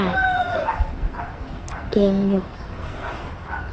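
A rooster crowing once, its call falling in pitch over about the first second, over a boy's speech in Thai.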